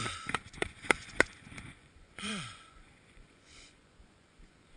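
Two short voiced sighs from a person, each falling in pitch, about two and a half seconds apart, with a few sharp clicks in between.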